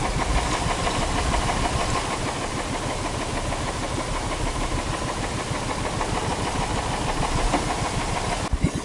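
Small engine of an outrigger boat running steadily while the boat is underway; the sound falls away sharply about eight and a half seconds in.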